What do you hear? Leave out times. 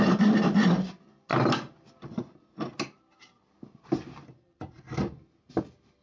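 A long flat file shaping a wooden axe handle held in a vise.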